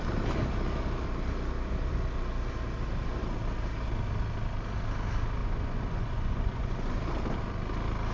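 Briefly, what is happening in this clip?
KTM 390 Adventure's single-cylinder engine pulling at low speed in a low gear over a rocky dirt track, with a few sharp knocks from the bike over the stones.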